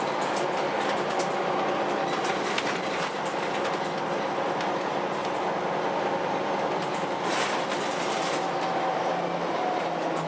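Interior of a moving bus: steady engine and road noise with a faint engine whine, and scattered clicks and rattles from the cabin fittings.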